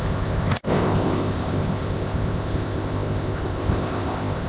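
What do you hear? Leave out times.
Swollen, muddy mountain river rushing through rapids and around boulders, a loud steady churning of white water.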